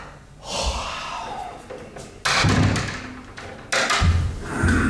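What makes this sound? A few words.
door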